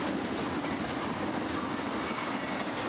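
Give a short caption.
Intermodal freight train's cars, loaded with highway trailers, rolling steadily past on steel wheels: a continuous rail noise with a low hum and faint scattered clicks of wheels over the rail.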